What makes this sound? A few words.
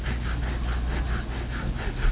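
fountain pen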